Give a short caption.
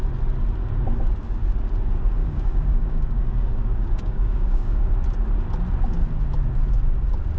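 Car driving on a wet highway, heard from inside the cabin: a steady low rumble of engine and tyres with road hiss, and a few faint ticks.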